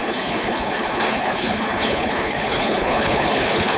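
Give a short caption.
A steady rushing noise with no clear pitch, slowly growing louder, with a few faint ticks.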